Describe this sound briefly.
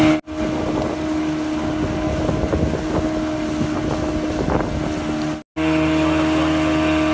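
A fishing boat's engine running steadily at one constant pitch.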